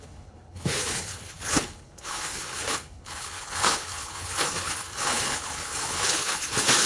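Plastic packaging crinkling and rustling as it is handled and unwrapped, with irregular sharp crackles.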